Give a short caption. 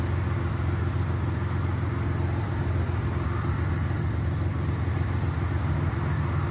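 Nissan RB20E straight-six engine idling steadily, a deep, even hum with no revving.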